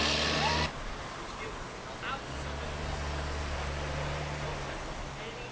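The engine of a large amphibious tour vehicle runs steadily as it drives past, then cuts off abruptly about a second in. A second steady, low engine hum follows from about two and a half seconds in until shortly before the end.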